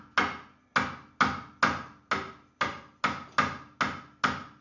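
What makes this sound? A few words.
hammer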